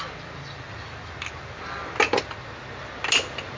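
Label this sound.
rooster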